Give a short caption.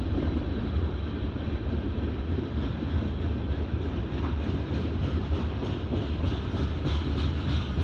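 Freight train cars rolling past: a steady rumble of steel wheels running on the rails.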